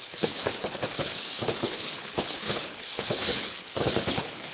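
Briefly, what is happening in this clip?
A loud, unbroken barrage of fireworks and firecrackers: many rapid bangs and crackles running together.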